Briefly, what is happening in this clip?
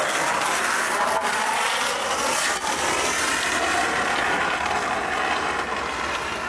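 Skateboards rolling on concrete, with repeated sharp pops and slaps of tails, decks and wheels hitting the ground as tricks are tried and landed.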